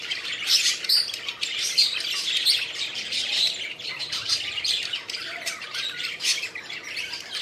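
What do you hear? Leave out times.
A flock of budgerigars chirping and chattering continuously, many short calls overlapping with no break.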